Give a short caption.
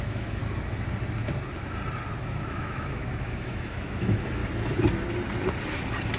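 Low, steady rumble of a car heard from inside the cabin.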